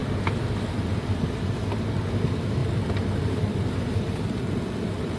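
Steady low rumble of a car's engine and road noise.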